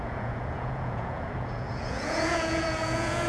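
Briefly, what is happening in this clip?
Wind buffeting the microphone.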